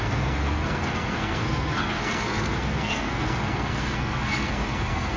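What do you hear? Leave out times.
Heavy diesel earthmoving machinery at work, its engines rumbling and surging unevenly with load.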